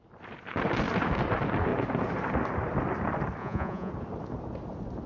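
Thunderclap: a rumble builds, breaks into a loud crack about half a second in, then trails off in a long crackling rumble that slowly fades.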